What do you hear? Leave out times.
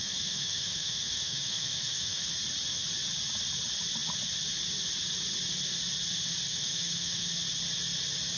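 Loud, steady, high-pitched insect chorus droning without a break.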